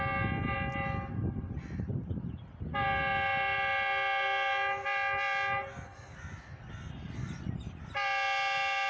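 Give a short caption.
Pakistan Railways GEU-20 (GE U20C) diesel-electric locomotive's horn sounding a series of blasts as the train approaches: a few short ones.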